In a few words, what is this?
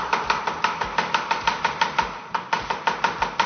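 knife chopping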